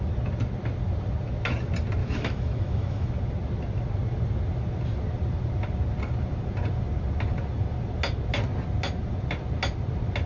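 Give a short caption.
Sharp metal knocks as the welded torsion spring bar is worked through the base of an Eames chair.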